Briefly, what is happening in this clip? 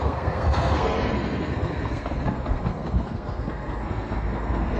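Tracked excavator working at a distance: its diesel engine runs under load while stone grinds and rattles in the bucket as it digs and swings a load over to a dump truck.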